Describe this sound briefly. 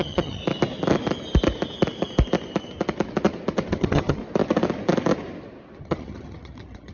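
Fireworks going off: a rapid, continuous run of bangs and crackling from firecrackers and bursting aerial shells.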